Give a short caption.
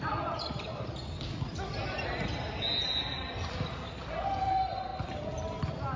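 Indoor volleyball play in a large, echoing hall: indistinct players' calls and chatter, sharp smacks of the ball being served and hit, and several short high squeaks of shoes on the hardwood court.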